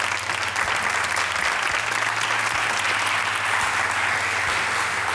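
Studio audience applauding steadily, many overlapping claps, fading out near the end.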